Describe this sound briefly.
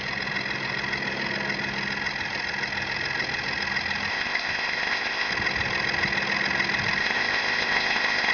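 Sound-fitted (DCC) model British diesel locomotive running, its onboard speaker playing a steady diesel engine sound that grows louder as the train approaches, with wheel and rail noise rising alongside.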